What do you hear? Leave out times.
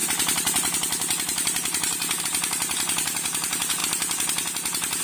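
25 HP Petter diesel engine running steadily at a tubewell, driving the pump, with a rapid, even knock of its firing strokes. The rush of pumped water pouring from the outlet pipe into the channel runs underneath.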